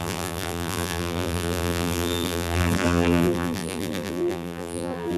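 Domestic pigeons cooing, with scattered light clicks and a brief loud burst of noise about halfway through.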